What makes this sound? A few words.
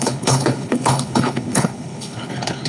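bar clamp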